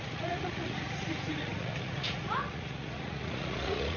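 Street ambience: a vehicle engine running steadily, giving a low even hum, with indistinct voices of passersby over it and a brief rising call a little past two seconds in.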